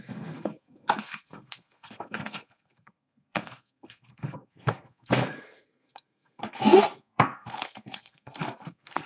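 A box of Flawless football trading cards being handled and opened by hand: irregular rustling, crinkling and tearing of the packaging with short knocks from the box. The loudest rustle comes about six and a half seconds in, and a dense stretch of tearing fills the last second or so.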